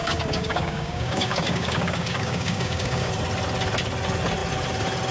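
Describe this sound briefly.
Caterpillar 236D skid steer loader's diesel engine running hard as the machine drives and works its bucket.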